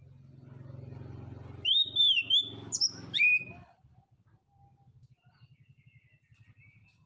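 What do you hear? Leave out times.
Caged chestnut-capped thrush (anis kembang) singing in loud bursts of sharp, high whistled notes, quick slurred glides and rapid chattering runs, with short pauses between phrases.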